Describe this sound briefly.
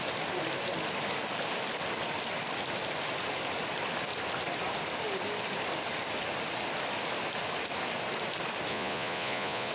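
Steady rain falling, an even hiss dotted with many small drop impacts.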